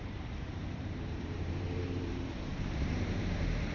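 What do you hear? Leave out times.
City road traffic passing close by: a steady wash of tyre and engine noise.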